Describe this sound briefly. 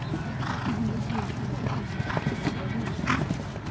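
Hoofbeats of a horse cantering on turf, a run of soft, uneven thuds as it goes round a show-jumping course and over a fence.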